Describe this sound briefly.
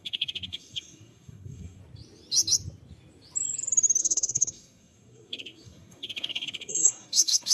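Male kolibri ninja (van Hasselt's sunbird) singing: sharp high chirps, quick falling whistles and short buzzy trills in clusters.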